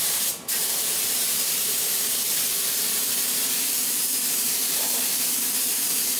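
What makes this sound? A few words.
spray gun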